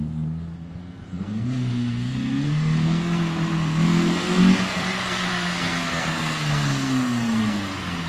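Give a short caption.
FSO Polonez with a swapped-in BMW 2.0 engine drifting: the engine revs up and down over and over on and off the throttle, while the tyres squeal and skid.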